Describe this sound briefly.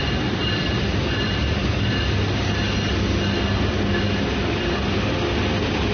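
KA 112 Mutiara Selatan passenger train moving along the station track: a continuous rumble of the coaches.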